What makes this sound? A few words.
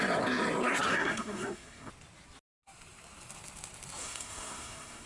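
dog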